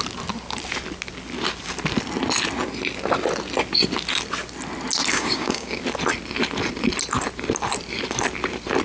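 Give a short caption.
Close-up mouth sounds of a person eating McDonald's burgers: soft chewing and wet clicks.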